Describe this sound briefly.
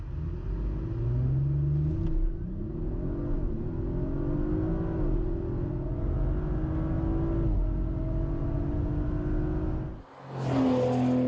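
Audi RS 4 Avant's 2.9-litre twin-turbo V6, through its RS sports exhaust, accelerating hard, its pitch climbing again and again as it pulls through the gears.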